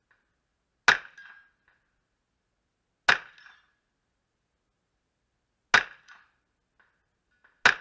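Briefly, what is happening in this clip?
Pistol-calibre carbine firing single, well-spaced shots.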